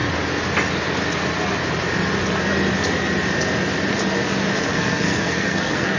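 Steady hum of a busy open-air market street: a low drone with a faint, steady high whine above it and a few faint clicks.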